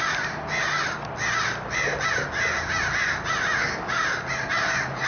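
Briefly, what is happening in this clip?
A flock of crows cawing nonstop, many calls overlapping in a loud, agitated chorus. It is the alarm cawing crows raise at a predator, here a big hawk hidden in the tree they are calling from.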